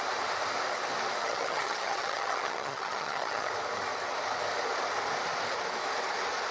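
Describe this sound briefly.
Hornby Smokey Joe 0-4-0 model locomotive running on its track and hauling a long rake of coaches, with a steady running noise and wheels clicking over the rail joints.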